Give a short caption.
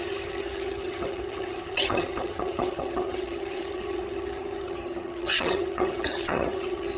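Metal spatula stirring and scraping fried rice in a steel wok, with frequent clicks against the pan and a light sizzle.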